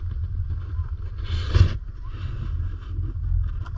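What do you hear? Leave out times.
Steady low rumble of wind and chairlift motion on a head-mounted action camera, with several sharp clunks from the chair's metal safety bar and ski poles knocking.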